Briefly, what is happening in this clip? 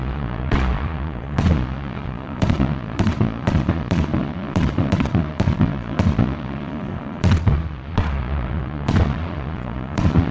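Aerial firework shells bursting in quick succession.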